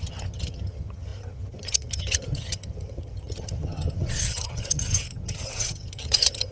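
Via ferrata carabiners and clip hardware jingling and clinking against the steel safety cable in several short bursts as the climber moves along it, over a steady low rumble.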